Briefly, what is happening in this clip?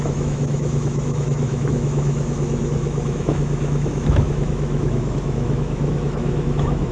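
Boat motor running steadily with a low, even hum.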